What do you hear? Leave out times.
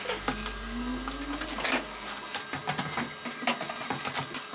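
Scattered sharp clicks and knocks.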